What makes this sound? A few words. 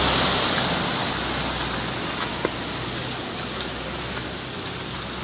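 rain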